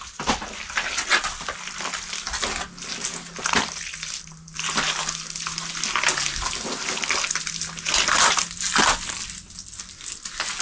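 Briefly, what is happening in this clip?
Wet straw-and-mud plaster (kahgel) being worked by hand: irregular squelching and scraping strokes.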